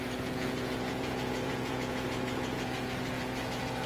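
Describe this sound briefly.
Hong Yun pull-out facial tissue machine running: a steady mechanical hum of motors, rollers and conveyor, several held tones over a constant noise.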